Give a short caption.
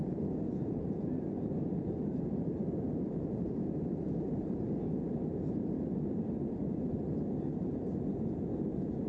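Jet airliner engines running, heard in the open on the apron as a loud hissing whine.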